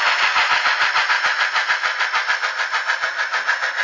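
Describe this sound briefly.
Soundtraxx Tsunami2 sound decoder in an HO scale brass CNJ 2-8-2 Mikado playing steam locomotive sounds through the model's small speaker.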